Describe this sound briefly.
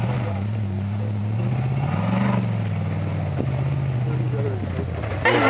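Rock crawler buggy's engine running at low speed, its revs rising and falling several times as it crawls over the rocks.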